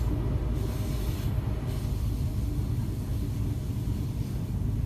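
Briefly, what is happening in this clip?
Diesel railbus running along the line: a steady low rumble of engine and wheels.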